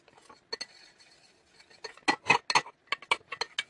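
A plastic spoon clinking and scraping against a stainless steel pot while stirring a cornstarch mixture as it thickens on the stove. A few faint clicks at first, then a quick run of louder clinks from about two seconds in.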